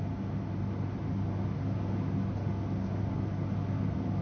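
Steady low hum of a laboratory fume hood's extraction fan.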